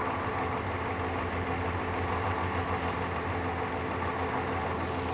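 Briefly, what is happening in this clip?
A steady mechanical hum of running machinery.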